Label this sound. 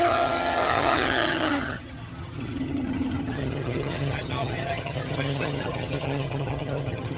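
car engine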